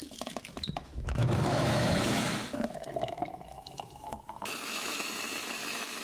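Kitchen sounds of a milkshake being made. Milk pours and splashes into a blender jug, and about a second and a half in the blender gives a loud, brief rush. Then the thick shake pours into a tall glass, its pitch rising as the glass fills, and near the end an aerosol whipped-cream can hisses steadily.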